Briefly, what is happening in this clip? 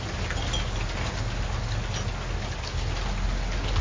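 Rain falling as a steady fine pattering.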